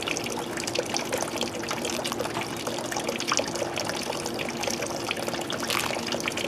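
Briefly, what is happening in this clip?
Swimming pool water running and trickling, with a steady low hum underneath from the pool's circulation.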